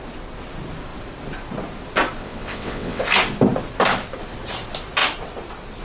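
Several sharp knocks and clicks at irregular intervals over faint room tone, the loudest two about halfway through: household handling noises such as a door being moved or shut.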